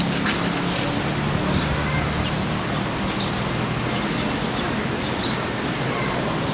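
Steady background noise with a low hum and scattered short, high chirps every second or so.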